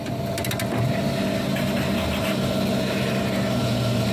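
A steady engine-like drone, with a few light metal clinks about a second in from a spanner on a rusted brake caliper bolt being handled.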